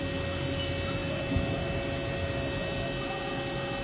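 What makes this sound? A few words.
CNC machine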